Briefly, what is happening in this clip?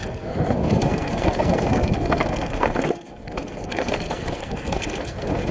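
Mountain bike descending a dirt trail: wind rushing over the camera microphone and tyres rumbling over the ground.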